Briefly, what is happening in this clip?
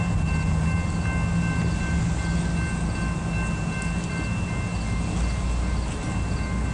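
Distant BNSF freight train led by GE C44-9W diesel locomotives approaching.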